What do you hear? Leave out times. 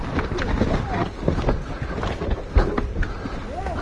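Mountain bike riding down a rough, stony trail, heard close up on an action camera: a continuous rumble and rattle of tyres over loose rock and of the bike's chain and frame, with wind on the microphone.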